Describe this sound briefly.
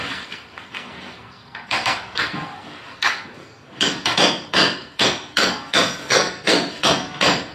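Sharp, hammer-like knocks on wood: a few scattered ones.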